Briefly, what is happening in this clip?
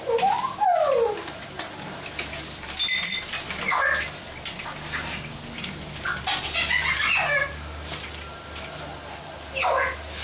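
Congo African grey parrot calling at scattered moments.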